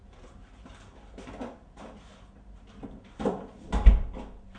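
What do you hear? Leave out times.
A run of knocks and clatters of someone moving about a small room.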